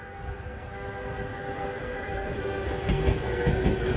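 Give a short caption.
Freight train of pressurised tank wagons passing close.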